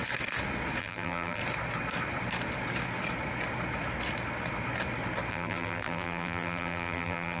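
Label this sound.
cat chewing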